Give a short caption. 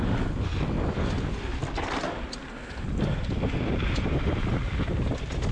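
Wind rushing over the microphone of a mountain biker's camera on a fast dirt-trail descent, with the tyres rolling over dirt and frequent rattles and clicks from the bike.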